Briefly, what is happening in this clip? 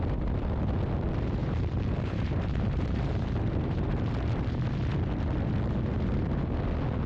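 Steady heavy wind noise on the microphone over a Honda CB650R's inline-four engine running at road speed.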